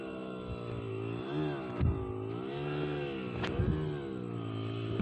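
Honda XRM 125 motorcycle's single-cylinder engine running, its revs rising and falling several times. A sharp knock comes about two seconds in and another just before four seconds.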